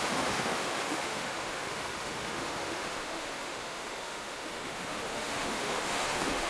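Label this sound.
noise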